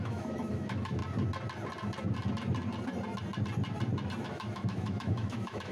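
Procession drums played in a fast, dense roll over a steady low hum.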